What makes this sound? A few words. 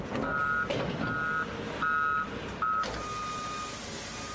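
reversing alarm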